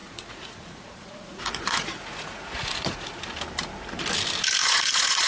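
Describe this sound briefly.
Airsoft BBs rattling: loud rapid clicking and steady rushing from BBs in a clear plastic bottle, the sound of a noisy BB bottle, alternating with quieter, muffled rattling from BBs in a cloth BB bag.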